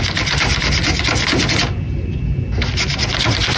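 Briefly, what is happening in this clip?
Paintbrush scrubbing watercolor paint across paper coated with wax crayon rubbing: a rapid run of scratchy strokes.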